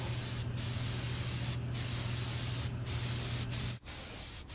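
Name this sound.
spray gun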